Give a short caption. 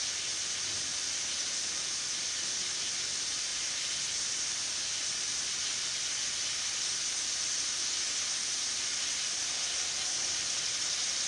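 Steady hiss of water spraying during garden watering.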